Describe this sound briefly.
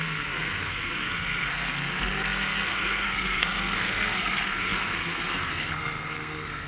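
Snowmobile engine running while riding, its pitch rising and falling with the throttle.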